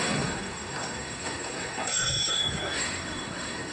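A single bell chime about two seconds in, ringing for under a second, marking the end of a 30-second exercise interval. A couple of short knocks come at the very start.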